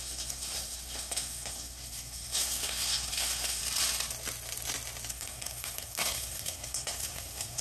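Vegetable, vermicelli and egg pancake sizzling in a carbon-steel wok, with a steady frying hiss. A slotted spatula scrapes and taps against the wok now and then.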